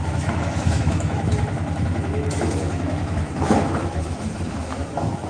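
A motor engine idling with a steady low rumble, with scraping and clattering of shovels and metal pans on gravel, loudest about three and a half seconds in and again near the end.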